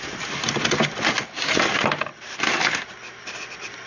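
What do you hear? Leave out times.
Delta wood lathe running with a steady hum.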